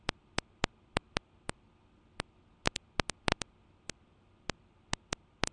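Irregular sharp clicks, about three a second and bunched together around the middle, over an otherwise near-silent background.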